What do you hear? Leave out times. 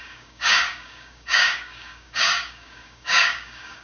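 A woman's forceful, rhythmic breaths through the open mouth during a kundalini yoga breathing exercise.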